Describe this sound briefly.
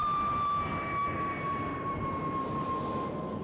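Jet aircraft noise.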